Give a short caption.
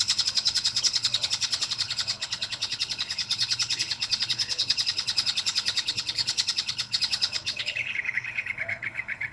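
Caged male greater green leafbird (cucak ijo) singing loudly.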